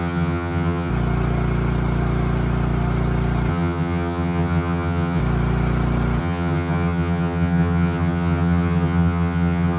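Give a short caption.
Champion log splitter's small gas engine running at a steady, unchanging speed, with no split underway.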